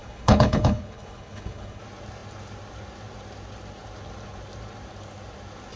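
A metal spoon rapped about four times in quick succession against the rim of an enamel cooking pot about half a second in, knocking off the curry after stirring, then a steady low background hiss.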